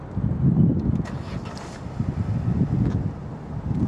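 Low, uneven outdoor background rumble with a few faint clicks about a second in.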